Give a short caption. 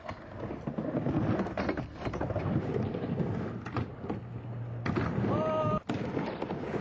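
Skateboard rolling back and forth on a wooden mini ramp: a rumble of wheels on the wooden surface, broken by many sharp clacks and knocks as the board and trucks hit the ramp.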